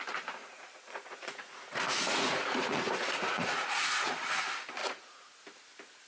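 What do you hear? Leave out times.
A cardboard box being handled and turned over by hand.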